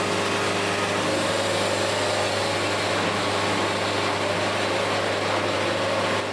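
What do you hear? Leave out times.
Band sawmill running steadily with its blade cutting lengthwise through a poplar log: a steady low hum under a dense high rasp.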